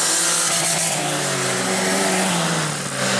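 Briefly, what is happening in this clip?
Several bilcross race cars' engines revving hard together, their pitches rising and falling as they accelerate and change gear.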